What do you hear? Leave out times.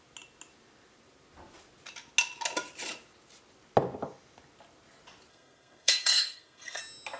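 Metal measuring spoon clinking against a glass spice jar and a stainless steel mixing bowl as ground spices are measured out, in separate short clinks.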